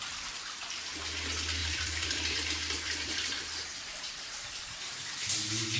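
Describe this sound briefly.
Water running and splashing through old mine workings, a steady rushing hiss.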